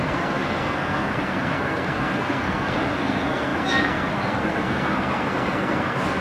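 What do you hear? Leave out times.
British Rail Class 08 diesel shunter, with its English Electric six-cylinder diesel engine running steadily as the locomotive moves slowly with a rake of coaches.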